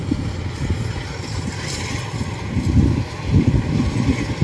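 Kubota DC-93 rice combine harvester's diesel engine and cutting machinery running steadily as it harvests, with gusts of wind buffeting the microphone.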